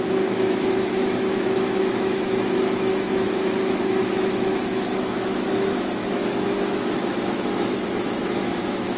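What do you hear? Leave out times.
Laser cutter running while it cuts half-inch birch: a steady machine hum with a constant hiss of moving air.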